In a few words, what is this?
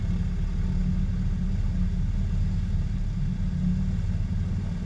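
aircraft engine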